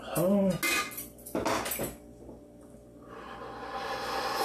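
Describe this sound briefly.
A metal ladle clicks against an earthenware pot and a ceramic bowl as noodle-soup broth is served.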